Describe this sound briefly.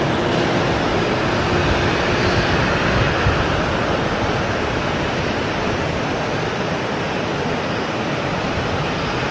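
Steady rushing noise of jet aircraft engines heard across an airfield.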